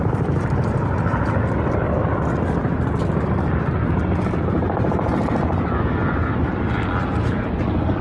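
A helicopter flying over, its rotor beating in a steady fast pulse over the general noise of the city.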